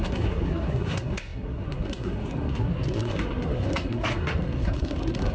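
Steady low rumble of a high-speed train's passenger cabin, with food packaging rustling and crinkling now and then: a plastic wrapper and an aluminium foil tray being handled.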